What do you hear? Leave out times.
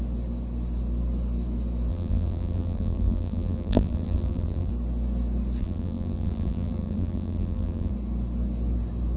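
Steady low hum of a fan-driven electric motor.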